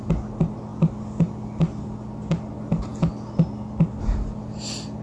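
Light, sharp taps repeating at about two and a half a second over a faint steady electrical hum, with a brief soft hiss near the end.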